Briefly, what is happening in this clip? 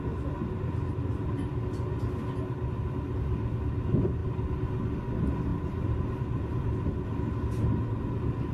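Caledonian Sleeper train running, heard from inside a carriage: a steady rumble with a faint steady whine.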